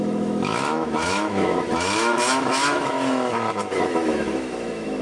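Maruti Suzuki A-Star's three-cylinder petrol engine revved repeatedly through an aftermarket exhaust with a Borla end can, its pitch rising and falling with each blip. It cuts off abruptly near the end.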